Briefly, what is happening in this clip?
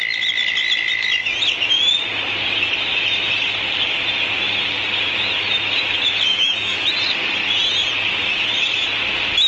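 Dense, overlapping high-pitched bird chirping that goes on without a break.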